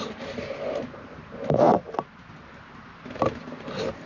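Handling noise from a phone camera working among plastic hoses and fittings: a short rubbing scrape just before two seconds in, then a sharp click, and another brief click about three and a half seconds in.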